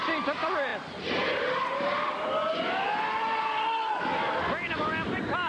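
Ringside wrestling crowd shouting and jeering, several voices overlapping. In the middle one long drawn-out call rises in pitch and holds for about two seconds.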